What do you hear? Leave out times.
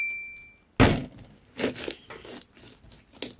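Bubbly slime being squeezed, its trapped air bubbles popping in irregular crackles and pops.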